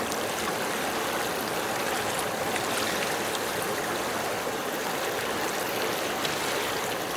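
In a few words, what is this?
water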